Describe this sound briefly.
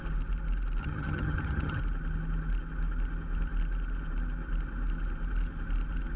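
Honda NT700V Deauville's V-twin engine running while the bike is ridden, with steady wind rush.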